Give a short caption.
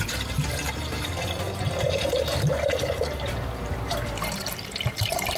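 Blue copper electroforming solution poured from a plastic bottle into a small glass beaker.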